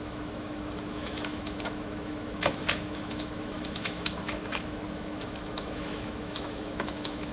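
Computer keyboard keys and mouse buttons clicking, a few scattered keystrokes and clicks at a time, over a faint steady hum.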